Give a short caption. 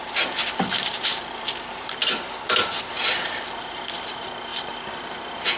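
Scattered metallic clicks and clinks as the guide bolts of a BMW E90 front brake caliper are lined up and threaded into the caliper bracket by hand.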